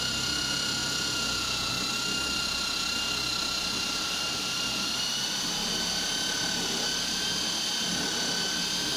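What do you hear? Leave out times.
Electric drill with a paddle mixer attachment running continuously, stirring crushed grapes with sugar in a plastic bucket: a steady motor whine that wavers slightly in pitch under the load.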